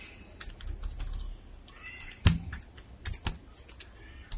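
Keys of a scientific calculator being pressed to enter a calculation: about a dozen sharp, irregular clicks, the loudest about halfway through.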